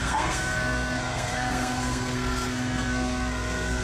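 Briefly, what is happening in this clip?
Small dog barking and yipping.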